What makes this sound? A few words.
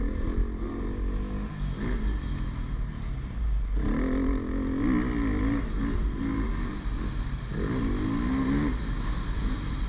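dirt bike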